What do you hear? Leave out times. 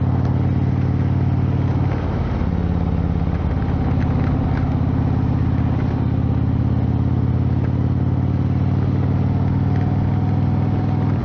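2018 Indian Chieftain's V-twin engine running under way at road speed, over a hiss of wind and road noise.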